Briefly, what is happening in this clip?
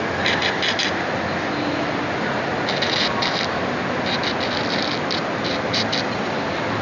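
Steady background noise of a large indoor shopping mall, with repeated bursts of short scratching clicks, handling noise of fingers brushing the phone near its microphone, a few times over the stretch.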